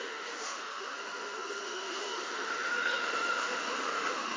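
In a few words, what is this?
ambience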